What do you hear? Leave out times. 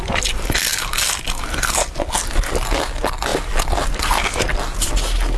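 Close-miked crunching bites and chewing of a crispy fried pastry roll, full of small irregular crackles.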